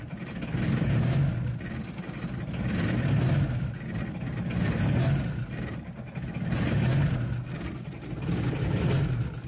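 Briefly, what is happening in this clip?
Cold start of an IFA Multicar M25's diesel engine at −16 °C.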